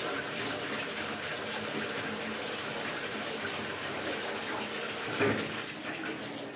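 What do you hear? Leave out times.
Jackson Conserver XL-E commercial dishwasher pre-filling its tank.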